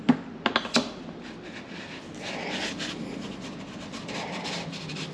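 Flared end of a 1¼-inch PVC pipe knocked down onto a sandpaper-topped wooden jig a few times, then twisted round against the 150-grit paper: a steady, rapidly repeating scraping as it grinds down the inner lip left by heat-flaring.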